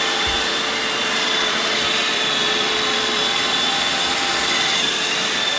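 Robot vacuum cleaner running on a hardwood floor: a steady whir of motor and brushes, with a faint constant high whine.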